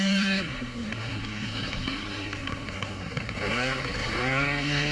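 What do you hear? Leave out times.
Two-stroke engine of a 95cc-kitted Piaggio Zip racing scooter under hard riding.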